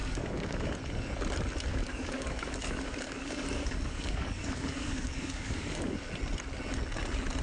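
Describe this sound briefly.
Mountain bike riding rough dirt singletrack: continuous low rumble of wind on the rider's microphone mixed with tyre and bike rattle.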